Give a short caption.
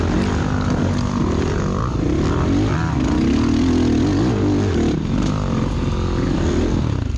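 Enduro motorcycles running and revving, the engine pitch rising and falling with the throttle and several engines overlapping.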